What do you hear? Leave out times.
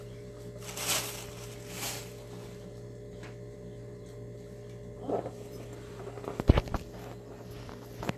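Steady low electrical hum. Over it come a few brief rustles and a small cluster of knocks.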